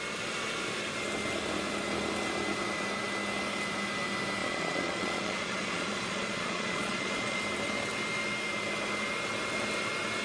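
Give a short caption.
Electric hand mixer switched on and beating cake batter in a stainless steel bowl: the motor comes up to speed at once and runs with a steady whine.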